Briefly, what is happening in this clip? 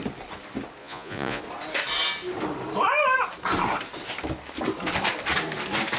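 Great Dane puppies play-fighting.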